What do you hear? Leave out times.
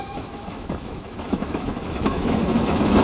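Steam locomotive 99 516 running along the track with steady clattering.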